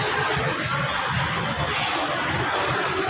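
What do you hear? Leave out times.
Motor scooter engines running at low speed and rising and falling as the scooters are ridden slowly, mixed with people talking in the background.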